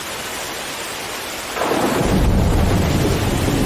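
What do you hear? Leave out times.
Steady rain hissing.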